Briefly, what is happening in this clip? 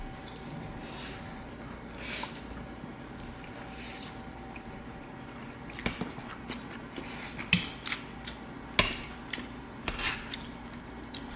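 Close-miked eating of spicy instant noodles: slurps and wet chewing.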